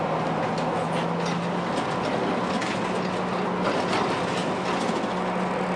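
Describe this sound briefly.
Škoda 15TrM trolleybus in motion, heard from the cab.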